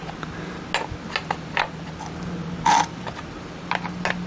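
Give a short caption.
Scattered metal clicks and clinks of a chainsaw scrench's socket working on the bar nuts of a Stihl chainsaw as they are tightened, about eight in all, the loudest a little before the midpoint. A faint steady hum lies under them.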